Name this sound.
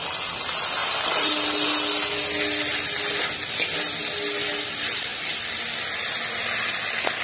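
frying food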